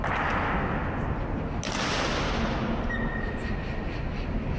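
Honor guard's boots striking the marble floor in a slow ceremonial march: three sharp stomps spaced over a second apart, each echoing through the stone hall.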